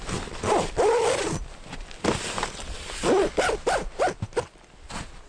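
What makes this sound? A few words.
dog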